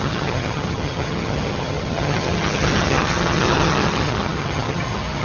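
Rough sea surf washing in against a rocky cliff, a steady rushing that swells to its loudest about halfway through as a wave breaks, then eases off.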